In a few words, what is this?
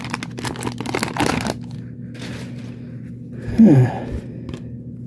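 pack wrapper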